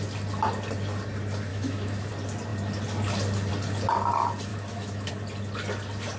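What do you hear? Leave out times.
Water running from a tap into a bathroom washbasin and poured from a cup over a small wet dog, splashing and dripping, with a steady low hum underneath.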